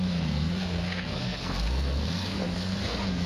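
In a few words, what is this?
car engine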